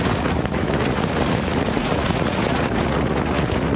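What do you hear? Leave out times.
Multirotor drone's motors and propellers buzzing steadily, with a high whine that wavers slightly in pitch, mixed with wind rushing over the onboard camera's microphone.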